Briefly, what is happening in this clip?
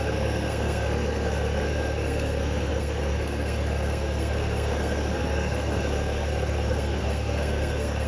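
Pan of ramen broth simmering on a camping stove: a steady hiss with bubbling over a constant low hum that does not change.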